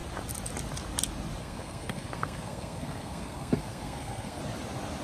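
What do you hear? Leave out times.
Steady rushing of a creek beneath a wooden footbridge, with scattered sharp taps of footsteps and a trekking pole on the wooden boards.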